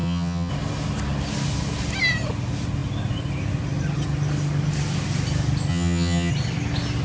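Domestic tabby cat giving a short meow about two seconds in, over a steady low hum, while its lower back is scratched by hand.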